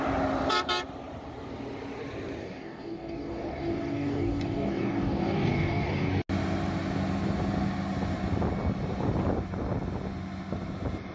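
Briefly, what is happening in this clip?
Diesel engines of a Fendt Vario tractor pulling a forage wagon and a Krone Big X 630 self-propelled forage harvester running steadily under load while chopping grass.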